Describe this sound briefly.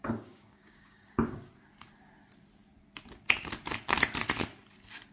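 A deck of oracle cards being shuffled by hand.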